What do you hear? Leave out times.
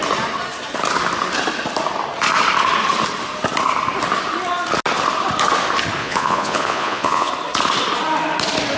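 Pickleball paddles striking a plastic pickleball and the ball bouncing on the court, a string of sharp pops in a large indoor hall, over indistinct voices.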